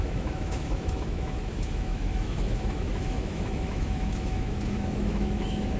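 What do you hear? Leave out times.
JR 205-series electric commuter train passing at close range, its wheels on the rails making a steady rumble broken by short clacks.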